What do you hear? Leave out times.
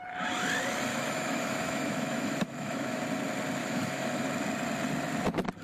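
WLtoys K989 remote-control drift car's small electric motor and gears whining steadily under throttle, picked up close by a camera mounted on the car.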